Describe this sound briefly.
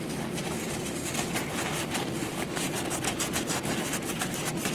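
Paper towel rubbed briskly over a small metal tensioner piece from a Tippmann Boss stitcher, buffing the metal polish off.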